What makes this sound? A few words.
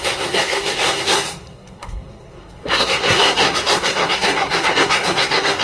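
scrub brush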